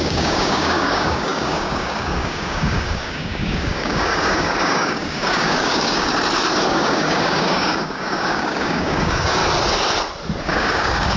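Alpine skis hissing and scraping over chopped-up snow, swelling and easing every couple of seconds with each turn, with wind rushing over the microphone.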